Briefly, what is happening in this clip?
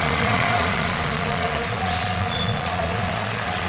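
Steady aquarium aeration and filter noise: water bubbling and trickling over a constant low motor hum.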